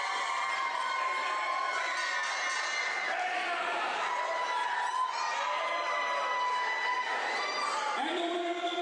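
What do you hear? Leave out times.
Spectators at a wrestling show yelling and cheering, many voices overlapping throughout.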